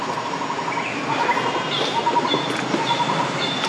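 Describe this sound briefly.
Outdoor forest background.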